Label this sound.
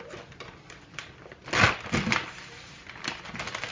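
handling noise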